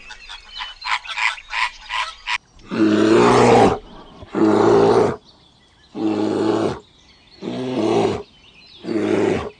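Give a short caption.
A ram bleating several times.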